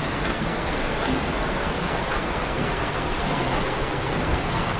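Steady rush of falling water from a river waterfall, an even noise with no letup.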